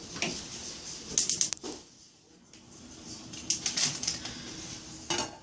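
Scattered light clicks, taps and rustles of kitchen things being handled as a grilled cheese is started, with a quiet stretch in the middle; the sound cuts off suddenly near the end.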